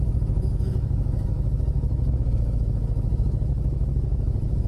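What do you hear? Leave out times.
Yamaha MT-07's 689 cc parallel-twin engine running at low speed in slow traffic. Its muffler has an almost 4-inch outlet and gives a steady, deep bass rumble with no big revs.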